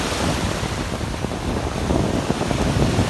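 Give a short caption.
Small waves breaking and washing up on a sandy shore, with wind buffeting the microphone.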